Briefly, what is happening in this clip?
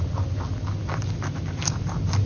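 Rabbits chewing a raw carrot: a quick, continuous run of small crisp crunches and nibbles over a steady low hum.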